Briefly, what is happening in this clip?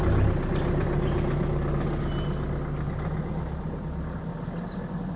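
Nissan Navara ute's engine running as the vehicle drives off across grass, its sound slowly fading as it moves away.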